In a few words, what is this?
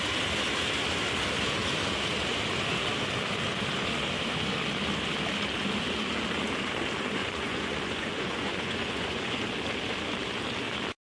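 rain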